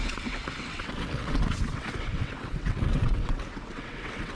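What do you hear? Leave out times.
Mountain bike being ridden over a dirt and rocky trail: tyres crunching on gravel and the bike rattling, with wind buffeting the camera microphone.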